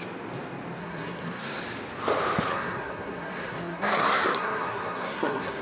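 A person breathing out heavily twice, two short puffs of breath about two seconds apart, the second the louder.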